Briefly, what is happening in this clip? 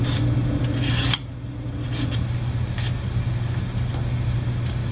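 Hand vegetable peeler scraping strips of skin off a raw sweet potato in short, repeated strokes, over a steady low hum.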